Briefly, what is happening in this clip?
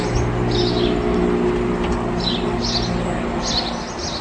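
Small birds chirping and singing in quick, repeated short calls, over faint outdoor background noise.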